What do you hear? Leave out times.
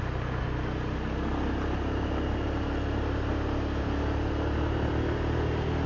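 Motorcycle ridden at a steady pace: a continuous low engine and road rumble mixed with wind noise on the microphone, holding an even level throughout.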